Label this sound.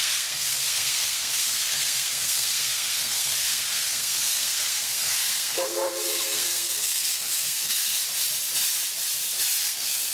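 steam locomotive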